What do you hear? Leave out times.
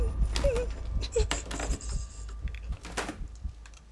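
A low, steady rumbling drone with scattered rustles, knocks and breathy sounds from a person over it.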